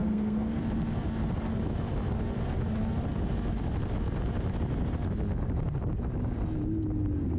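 Peugeot 106 autocross car heard from inside its cabin: the engine held at steady high revs under acceleration for about three seconds, then a loud rushing noise from the car at speed on the dirt. Near the end the engine drops to a lower, wavering note as the car slows.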